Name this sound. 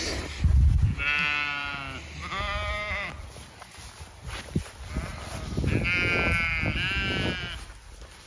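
sheep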